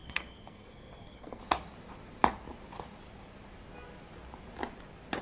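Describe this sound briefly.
Hands opening a cardboard AirPods box and lifting out the plastic charging case.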